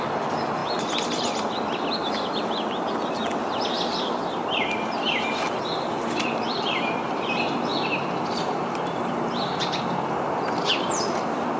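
Small songbirds chirping repeatedly in quick, overlapping short calls, some sliding downward in pitch, over a steady outdoor background hiss. Two sharp clicks sound about a second apart near the end.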